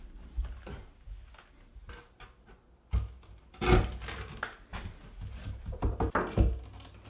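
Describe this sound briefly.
Small tile pieces being set in thinset mortar inside a shower niche: irregular scraping and knocking as mortar is spread with a trowel and the tiles are pushed and slid into place, coming in bunches separated by quieter stretches.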